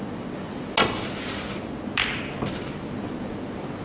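Snooker cue tip striking the cue ball with a sharp click about a second in, then a second sharp click just over a second later as the cue ball strikes an object ball on a safety shot, followed by a faint knock.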